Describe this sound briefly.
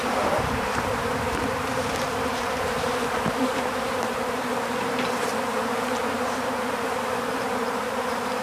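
Steady, even hum of honey bees flying about their hive, a hive the beekeeper calls kind of quiet.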